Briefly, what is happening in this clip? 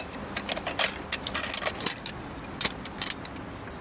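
Utensils clinking and scraping against metal camp cookware, in irregular clusters of sharp clicks.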